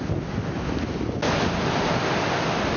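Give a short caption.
Ocean surf breaking and washing over a rocky shore, with wind rumbling on the microphone.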